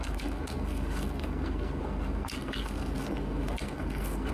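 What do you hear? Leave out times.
Two people eating rice and chicken curry by hand: chewing and biting with many small wet clicks, over a steady low hum.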